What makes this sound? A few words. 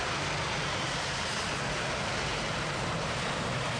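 jet airliner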